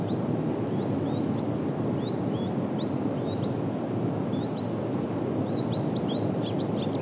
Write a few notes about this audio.
Recordist: Aleksandar Baldazarski, Description: Between the sand dune and the forest. Wind sounds and birds chirping. Recorded with ZOOM H2N Handy Recorder.